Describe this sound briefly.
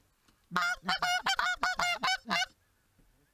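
Goose honks.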